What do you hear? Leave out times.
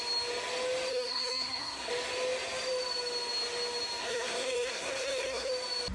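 Vacuum cleaner running with its hose nozzle drawn over a cat's fur.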